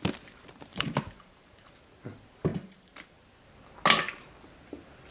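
King crab leg being cracked and its meat pulled from the shell: a few sharp cracks and snaps with quiet between them, the loudest about three and a half seconds in.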